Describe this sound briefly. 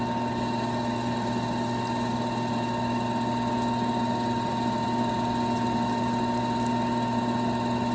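Electric potter's wheel running steadily under a lump of wet clay being centred: a constant motor hum with a high whine that wavers slightly in pitch as the hands bear down.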